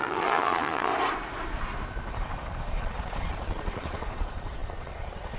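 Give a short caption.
Twin jet engines of an EF-18 Hornet roaring in two loud surges as it manoeuvres.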